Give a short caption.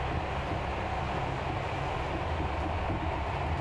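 Tobu Railway electric train running, heard from inside the car: a steady low hum of motors with wheel and track noise.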